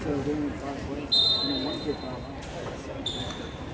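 A referee's whistle: a sudden long blast of about a second, then a short second blast, over people talking in the gym.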